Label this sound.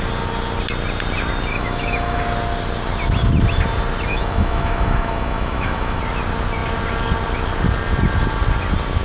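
insects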